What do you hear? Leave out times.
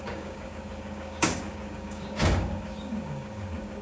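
Rear doors of a panel van slammed shut.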